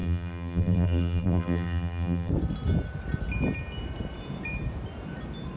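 Wind chimes ringing irregularly in gusting storm wind, many overlapping notes at different pitches, with the wind buffeting the microphone in repeated low rumbling gusts.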